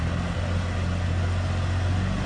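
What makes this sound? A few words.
truck engine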